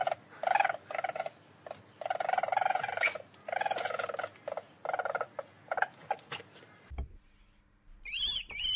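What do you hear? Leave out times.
Least weasel calls.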